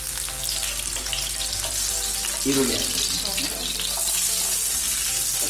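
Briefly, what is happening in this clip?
Chopped onion frying in hot oil in a non-stick pan: a steady sizzle, with the spatula scraping and stirring through it a few times, on its way to golden brown.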